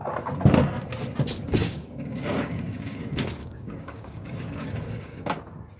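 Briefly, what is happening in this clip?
Scattered knocks, clicks and rustling from someone moving about with a bowl and a phone in hand.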